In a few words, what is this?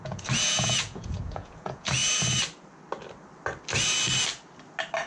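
power drill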